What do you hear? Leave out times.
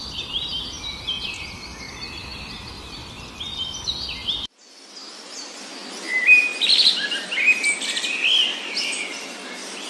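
Several wild birds chirping and singing in a busy chorus of short calls and trills.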